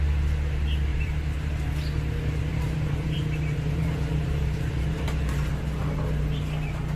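Metal ladle stirring rice in an aluminium pot, with a sharp click of metal on the pot about four and a half seconds in, over a steady low hum. Faint short bird chirps come and go above it.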